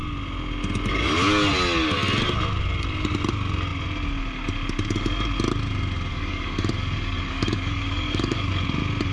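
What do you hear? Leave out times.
Yamaha DT125's two-stroke single-cylinder engine, running with an open carburettor, idling with a few quick throttle blips that rise and fall in pitch.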